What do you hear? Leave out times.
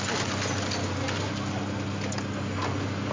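Brick masonry crumbling and crashing down as a long-reach demolition excavator pulls the building apart.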